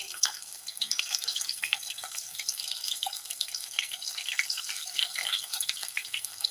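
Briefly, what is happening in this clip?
Besan-battered drumstick-flower pakoras deep-frying in hot oil.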